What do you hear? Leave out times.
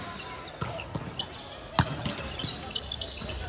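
Indoor volleyball play echoing in a sports hall.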